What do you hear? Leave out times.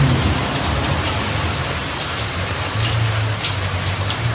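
Steady rainfall with scattered sharp drop hits, under a long low rumble of thunder.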